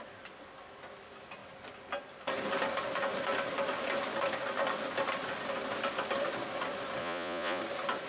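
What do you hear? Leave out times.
Heavy rain pouring down, a dense rapid patter of drops ticking on hard surfaces.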